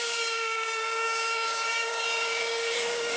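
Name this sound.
steam whistle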